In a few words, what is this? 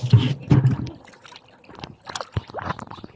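mud squelching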